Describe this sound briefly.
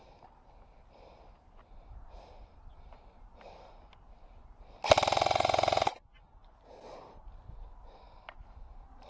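Airsoft guns firing.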